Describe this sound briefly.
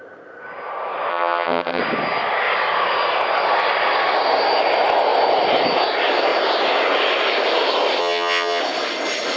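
Boeing 757 jet engines passing low overhead on landing approach.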